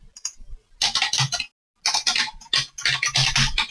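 Computer keyboard typing in short bursts of rapid key clicks, with the densest and loudest run in the last second or so.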